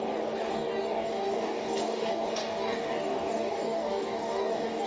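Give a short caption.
Automatic valve bag filling machine running with a loud, steady hum made of several tones.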